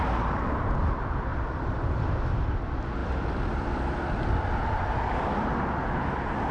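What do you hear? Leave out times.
Steady engine and road noise of a vehicle driving along a road.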